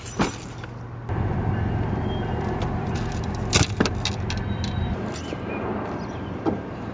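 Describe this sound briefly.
Car sounds in a run of short cuts: a low engine hum, broken by repeated clicks and knocks from a car's trunk and doors, with keys jangling.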